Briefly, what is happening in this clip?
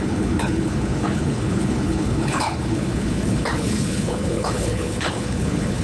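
Metal ladle stirring noodles in a steel wok.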